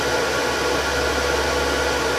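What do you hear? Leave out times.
Heat pump machinery and its variable-frequency drive running: a steady mechanical hum and whir made up of many fixed tones over a low drone.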